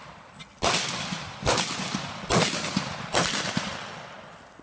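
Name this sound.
revolver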